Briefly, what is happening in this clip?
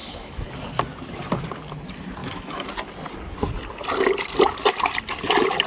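Steady wind and sea noise with a few sharp knocks.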